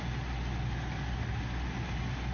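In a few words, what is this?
vehicle engine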